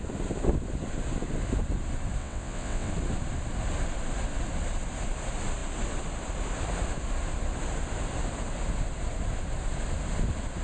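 Water rushing steadily from a dam's open spillway gates into churning white water below, with wind buffeting the microphone.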